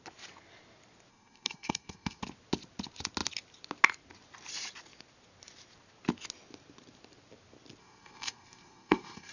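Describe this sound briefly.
Wood-mounted rubber stamp being pressed and tapped repeatedly onto card on a table, giving clusters of sharp knocks, with paper rustling as the card is handled.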